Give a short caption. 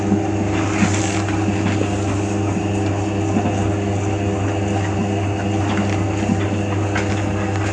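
Beko Eco Care WMA 1510 W front-loading washing machine running a 60 °C eco wash: its motor hums steadily as the drum tumbles a sudsy load, with light scattered clicks.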